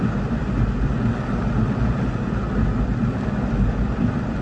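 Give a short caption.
Heavy rain beating on a car's roof and windshield, heard from inside the car: a steady, even din with a deep rumble underneath.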